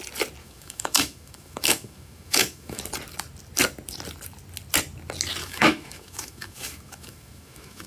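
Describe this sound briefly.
Glossy slime squeezed and stretched by hand, giving irregular sharp clicks and pops.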